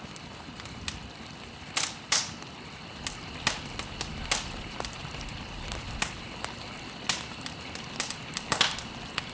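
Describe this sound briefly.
Background nature soundscape.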